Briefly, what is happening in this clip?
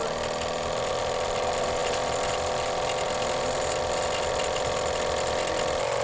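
Electric line-winding machine running steadily, spinning a reel spool to fill it with fishing line.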